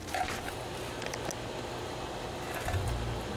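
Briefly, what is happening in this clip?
Typing on a computer keyboard.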